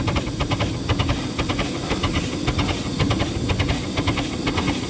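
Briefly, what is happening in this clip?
7½-inch gauge live steam locomotive running with a steady hiss of steam, mixed with the rattling running noise of the miniature train on its track.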